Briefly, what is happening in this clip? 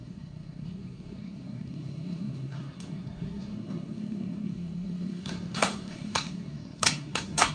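Welding work on a hollow-steel roof frame.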